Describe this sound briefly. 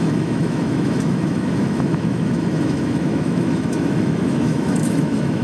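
Steady low rushing drone of a Boeing 737-800's CFM56-7B engines and the airflow around the fuselage, heard inside the cabin during the climb after takeoff.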